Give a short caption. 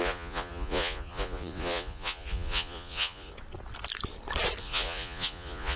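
Close-miked chewing of soft, chewy steamed rice cake, with many short, sharp wet mouth clicks.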